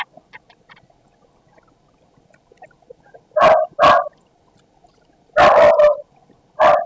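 A dog barking in short loud barks, singly and in pairs, about six times with pauses between.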